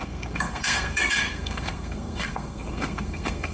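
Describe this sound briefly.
Someone chewing a crunchy mouthful of salad, with a fork clinking and scraping on the plate.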